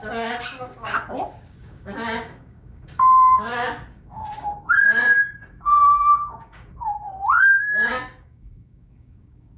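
African grey parrot babbling speech-like chatter, then whistling: several short steady whistle notes mixed with more chatter, and a rising whistle near the end before she falls quiet.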